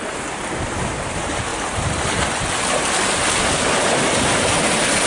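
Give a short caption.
Sea surf breaking and washing over boulders on a rocky shore, a continuous rushing that swells and eases with each wave.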